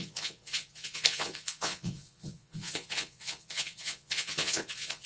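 A deck of oracle cards being shuffled by hand: a dense, irregular run of papery clicks and flicks from the cards.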